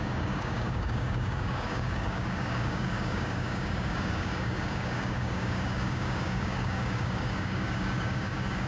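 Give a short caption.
Ashok Leyland truck's diesel engine running steadily at cruising speed, heard from the moving vehicle as a constant low drone mixed with road and wind noise.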